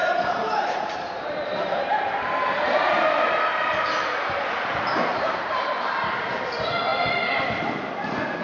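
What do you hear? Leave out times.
A basketball bouncing on a gym floor during a game, with short knocks of play mixed into indistinct shouting from players and spectators, all echoing in a large hall.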